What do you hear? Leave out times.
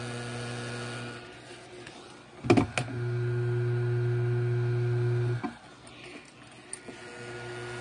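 Hot-air gun blowing with a steady hum and hiss, shrinking heat-shrink tubing onto a model locomotive axle. It cuts out and comes back several times.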